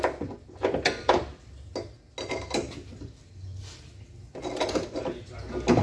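Irregular metal clinks and knocks of a socket wrench on a long handle being handled and fitted onto the rear battery-mounting bolts under a Nissan LEAF.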